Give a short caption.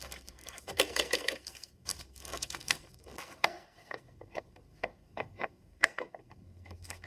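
A rotary dial telephone being handled and reassembled: its plastic shell and metal base plate clicking, scraping and rattling in irregular clusters.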